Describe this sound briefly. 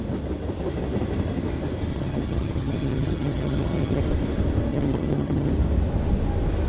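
Freight train cars rolling past at speed in a steady rumble, their steel wheels clacking rhythmically over the rails, with a few faint high wheel squeals.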